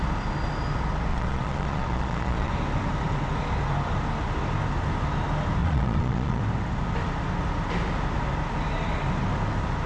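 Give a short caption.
Curbside traffic ambience dominated by an idling coach bus.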